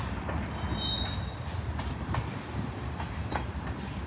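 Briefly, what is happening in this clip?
Freight train of loaded centerbeam flatcars rolling past close by: a steady rumble of steel wheels on rail, with scattered clicks over the rail joints and a few brief high squeaks now and then.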